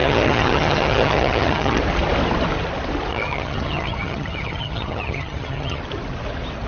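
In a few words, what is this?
birds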